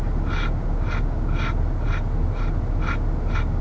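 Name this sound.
dog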